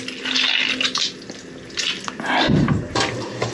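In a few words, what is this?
dripping liquid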